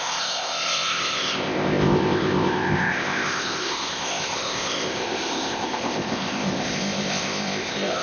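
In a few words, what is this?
go-kart engine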